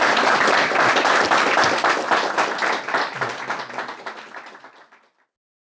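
Audience applauding, strongest at first and fading away, ending about four and a half seconds in.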